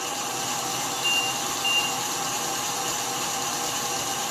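Stand mixer's motor running steadily as its beater mashes potatoes in the steel bowl. There are two short high-pitched tones a little over a second in.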